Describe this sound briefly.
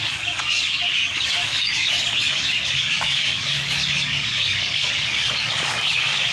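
Birds chirping, with a plastic carrier bag and paper litter rustling and crinkling as they are handled and stuffed into the bag.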